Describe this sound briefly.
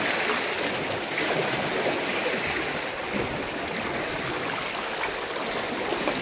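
Black Sea waves washing onto the shore.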